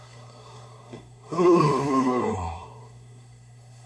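A person's drawn-out groan while stretching, falling steadily in pitch over about a second, with a breathy edge. A small click comes just before it.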